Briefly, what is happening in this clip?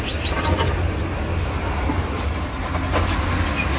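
Knocks and scrapes of mould pieces and a cast cement planter being handled as it is demoulded.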